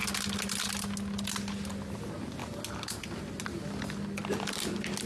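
Clear plastic egg pack crackling and crinkling as it is picked up and handled, in clusters of sharp clicks, over a steady low hum.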